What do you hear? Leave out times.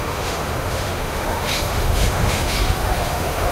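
Wind rumbling on a phone microphone, with a few faint, short high-pitched sounds scattered through.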